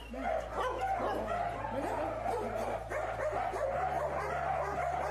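Several dogs barking, yipping and whining at once, their calls overlapping without a break.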